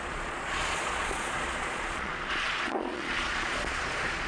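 Thin steak sauce of chicken stock, red wine vinegar and brown sugar bubbling and sizzling hard in a pan, with one sharp clack about three seconds in.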